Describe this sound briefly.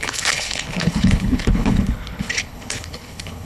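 Pokémon trading cards handled in the hands.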